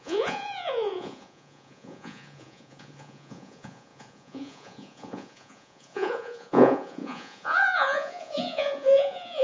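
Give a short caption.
High-pitched wordless vocal sounds.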